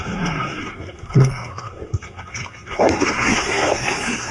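Water splashing in a plastic bucket as a wet chicken is handled in it and lifted out, with a sharp knock about three seconds in and water sloshing and running off after it.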